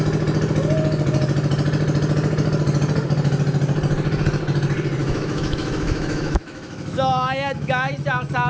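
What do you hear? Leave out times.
Yamaha Aerox 155 scooter's single-cylinder engine breathing through an aftermarket SC Project exhaust.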